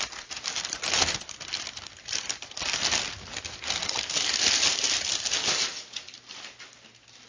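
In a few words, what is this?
plastic bag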